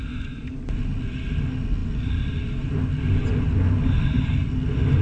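Steady low rumble of wind buffeting a helmet-mounted action camera and fat-bike tyres rolling over sand while riding, growing a little louder after about a second.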